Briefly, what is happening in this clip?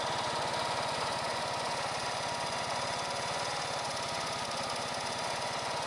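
1994 Yamaha SR125's single-cylinder four-stroke engine idling steadily in neutral.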